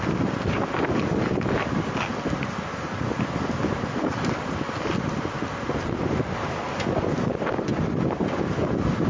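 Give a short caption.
Strong wind buffeting the microphone in irregular gusts, a continuous rough rumbling noise.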